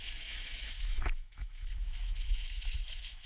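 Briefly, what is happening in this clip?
Snowboard sliding and carving over packed snow: a steady scraping hiss that swells and eases with the turns, under low wind rumble on the pole-held camera's microphone.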